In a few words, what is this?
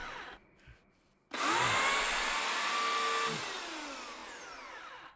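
chainsaw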